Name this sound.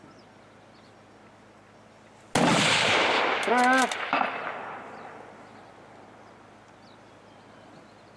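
rifle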